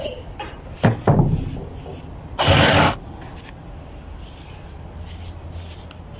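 A plastic chair being handled: two sharp knocks about a second in, then a harsh scrape lasting about half a second.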